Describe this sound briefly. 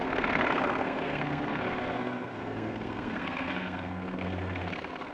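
Helicopter in flight.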